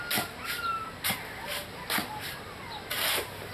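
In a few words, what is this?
digging tool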